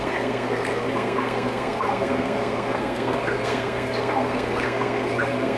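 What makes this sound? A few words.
aquarium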